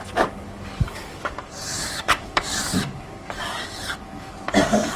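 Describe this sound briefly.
Chalk on a blackboard: scattered sharp taps and short scratchy strokes, faint.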